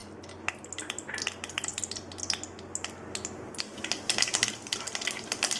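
Mustard seeds and urad dal frying in hot oil in a kadai, sizzling with sharp pops that come faster and louder from about three and a half seconds in as the mustard seeds begin to splutter.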